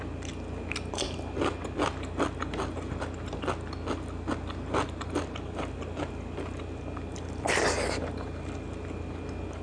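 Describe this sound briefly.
Close-miked mouth sounds of a person eating rice and curry by hand: wet chewing and lip smacks in quick clicks.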